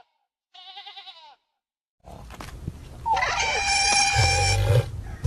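Sheep bleating twice, each bleat short and quavering. After a brief pause, louder animal calls with a deep low rumble begin.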